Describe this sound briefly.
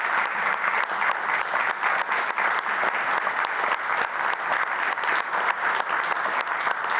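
Audience applauding, a dense, steady round of clapping from a hall full of people.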